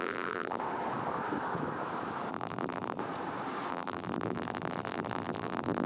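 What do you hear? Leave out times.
Street traffic noise, with two cars passing.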